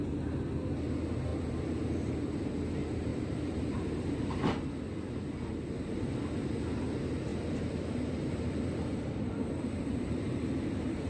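Railway locomotive running while standing close by: a steady rumble with a thin high whine over it, and one short sharp click about four and a half seconds in.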